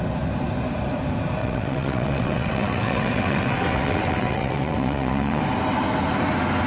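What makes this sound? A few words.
truck engine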